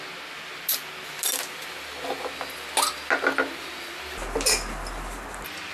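Handling noise from small tools being picked up and set down on a tabletop: a scattering of sharp clicks and clatters, several in quick succession around the middle, with a brief low hum about four and a half seconds in.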